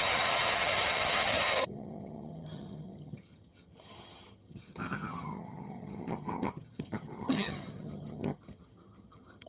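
Hand-held hair dryer blowing loudly, cut off suddenly about two seconds in. Then quieter animal cries that slide up and down in pitch, from a cat and dog squaring off.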